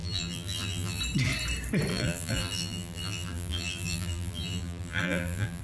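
Chimes in a baby play gym's hanging toys tinkling as the toys are pulled and swung, with a few short, louder low sounds among them, the last near the end.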